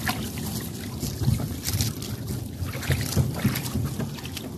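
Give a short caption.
A shallow stream trickling, with scattered short rustles and knocks.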